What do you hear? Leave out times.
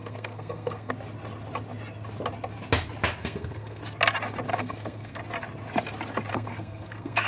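Plastic glovebox and dashboard trim being handled and fitted into the dash: scattered clicks, knocks and rustles.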